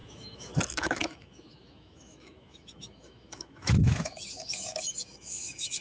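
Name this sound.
chickadee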